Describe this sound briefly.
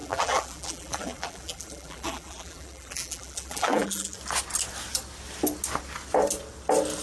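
Stacked glass and metal bangles clinking on the wrists as the hands work fabric and handle a pair of scissors: scattered light clicks and jingles.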